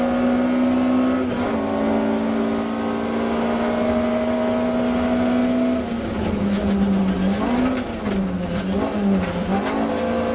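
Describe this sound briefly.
Inside the cabin of a BMW 320i E30 Group H rally car at speed on gravel: the engine is held at high revs.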